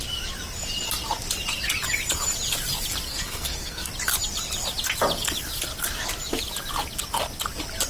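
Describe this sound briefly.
Chickens clucking now and then, with small birds chirping in short high notes, over scattered faint clicks and taps.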